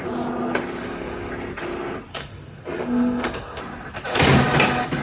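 Canon Pixma Pro9500 Mark II photo printer starting a print job: its motors whir in short runs at a steady pitch, stopping and starting, with a louder clatter about four and a half seconds in and a brief high tone near the end.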